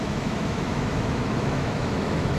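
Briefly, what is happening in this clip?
Steady outdoor rushing noise under a low, even engine-like hum of a vehicle.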